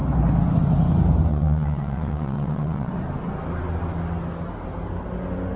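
Car driving forward through an intersection: a steady low rumble of engine and road noise that eases off slightly over the few seconds.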